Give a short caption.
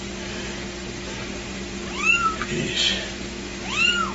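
A young kitten mewing several times in short, high cries that rise and fall in pitch as it is bathed for fleas, over a faint steady low hum.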